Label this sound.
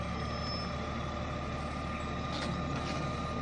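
garbage truck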